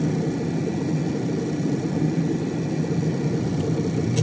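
Steady low mechanical hum, with one short faint click near the end.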